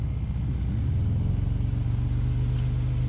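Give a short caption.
A vehicle driving slowly over a wet dirt road.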